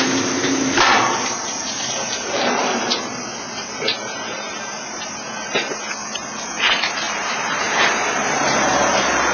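Comb-blade food slicing machine running with a steady hiss and a string of irregular sharp knocks, the loudest about a second in.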